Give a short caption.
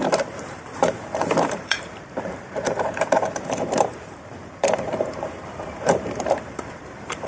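Metal serving spoon clinking and scraping against an aluminium cooking pot and a china plate: scattered light clinks and knocks, a few of them sharp.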